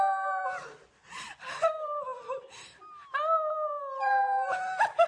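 Corgi puppy howling: several long, high, wavering howls of about a second each, breaking into shorter yelps near the end.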